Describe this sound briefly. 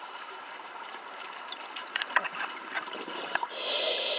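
Scuba diver breathing through a regulator underwater.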